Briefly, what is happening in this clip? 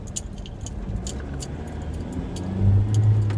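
Inside a Ford's cabin while driving: a low engine and road hum whose pitch rises and falls a few times, with small rattling clicks throughout.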